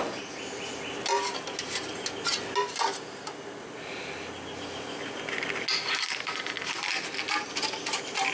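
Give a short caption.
Small metal carburetor parts clicking and clinking as they are picked up and set into the parts basket of a carburetor-cleaner dip can.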